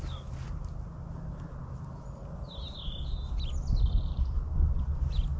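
Wind buffeting the microphone as a steady low rumble, with small birds chirping over it. A longer warbling bird phrase comes a little under three seconds in, and the rumble grows stronger in gusts near the end.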